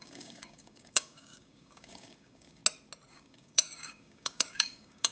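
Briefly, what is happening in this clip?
A spoon clinking and scraping against a bowl as cooked peas are scooped out into a plastic blender cup.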